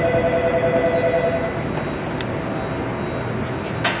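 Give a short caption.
A 2012 Switch LP SW low-profile turntable stretch wrapper running as its loaded turntable rotates.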